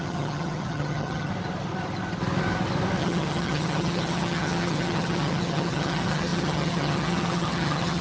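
A vehicle engine running steadily, with a rushing hiss of moving water that grows louder about two and a half seconds in.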